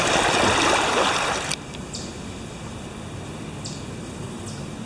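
Rushing river water around a canoe running a riffle, with the splash of a paddle, cutting off abruptly under two seconds in. A quieter steady background follows, with a few faint, short high chirps.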